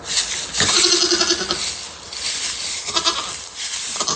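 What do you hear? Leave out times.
Newborn goat kids bleating.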